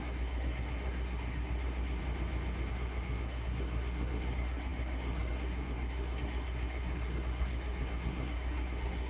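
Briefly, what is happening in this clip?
Commuter train's diesel locomotive idling with a steady low rumble.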